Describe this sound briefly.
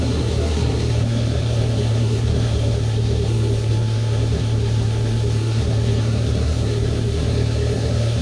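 Motorcycle engine of a tricycle (motorcycle with sidecar) running steadily under way.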